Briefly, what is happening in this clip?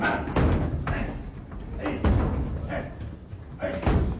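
Doors slamming several times, sharp loud bangs, amid men's voices.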